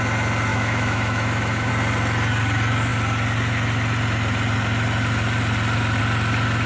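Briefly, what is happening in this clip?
Car engine idling steadily, heard close up in the engine bay, with an even low hum and no revving. The misfire has just been fixed.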